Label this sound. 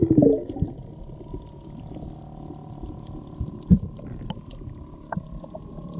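underwater ambience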